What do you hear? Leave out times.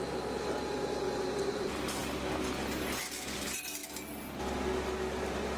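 Bobcat compact track loader running with a steady diesel engine hum and metallic clanks and rattles.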